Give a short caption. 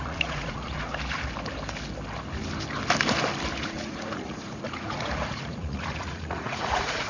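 Shallow floodwater splashing and sloshing as a person wades through it, over steady wind rumble on the microphone.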